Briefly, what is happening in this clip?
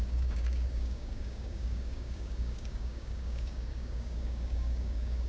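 Steady low rumble of an Amtrak passenger train heard from inside the carriage as it rolls slowly.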